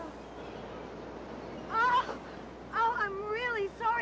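A person's high, wavering, wordless cries: a short one about two seconds in and a longer, wobbling one near the end, typical of someone moaning in pain after being hurt.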